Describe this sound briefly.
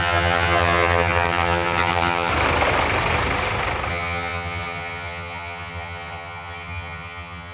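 Scania P230 box truck driving past.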